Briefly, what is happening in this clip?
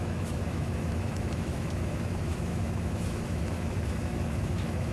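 Shabu-shabu broth boiling in a steel hot pot: a steady, rain-like bubbling hiss over a low rumble, with a few faint clicks.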